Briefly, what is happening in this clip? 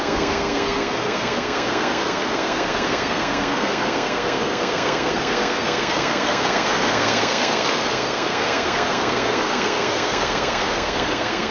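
Rough surf and waves churning and breaking, with the faint steady drone of boat outboard motors underneath.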